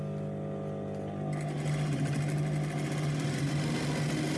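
Brother industrial sewing machine stitching: about one and a half seconds in it starts running with a fast, even needle rattle that keeps going to the end.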